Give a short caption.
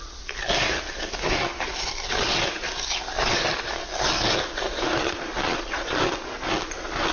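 Close-miked crunching and chewing of frozen shaved ice dipped in passion fruit juice: a dense, continuous crackle of bites and crunches.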